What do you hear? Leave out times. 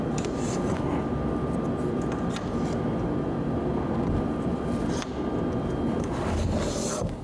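Locking clips clicking and rubbing as they are fitted to the aluminium frame joints of a folding display board, with a few sharp clicks over a steady rumbling background noise.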